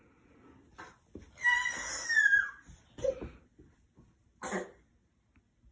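A toddler's short vocal sounds: a high-pitched squeal about two seconds in, falling at its end, and a few brief breathy, cough-like bursts around it.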